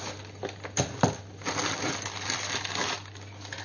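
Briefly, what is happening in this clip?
Plastic packaging crinkling and rustling as it is handled.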